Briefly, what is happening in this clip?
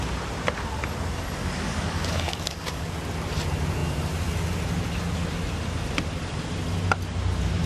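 Scattered sharp clicks and knocks of plastic engine-bay trim covers being handled and clipped into place, over a steady low rumble.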